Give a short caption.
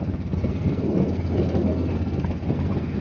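Small boat's engine running steadily, a low drone with a constant pitch.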